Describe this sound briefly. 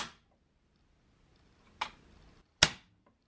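Small hammer tapping a metal patchbox hinge piece over a brass bar held in a vise, bending it to shape: about twenty sharp taps, irregularly spaced with short pauses between them.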